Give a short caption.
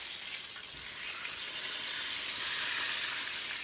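Cornmeal-dredged swai fillets frying in hot oil: a steady sizzle with gentle swells in loudness.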